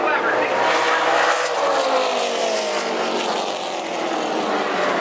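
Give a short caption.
Late model stock cars racing past at speed, their V8 engines running hard.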